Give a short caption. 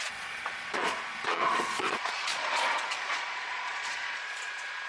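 Knocks and rubbing of wood as a wood-framed solar window heater panel and its wooden prop stick are handled on a galvanized stock tank.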